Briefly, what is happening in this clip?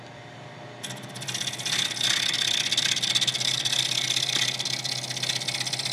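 End mill in a vertical milling machine cutting a bronze crank arm, a harsh hissing chatter heard in three long stretches, with the spindle motor humming steadily in the pauses between cuts.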